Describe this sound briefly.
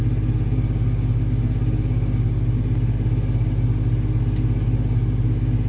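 A steady low hum throughout, with a handful of faint, sharp snips of dull scissors cutting hair scattered through it at uneven intervals.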